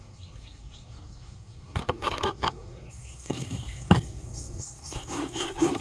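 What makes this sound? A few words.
water pour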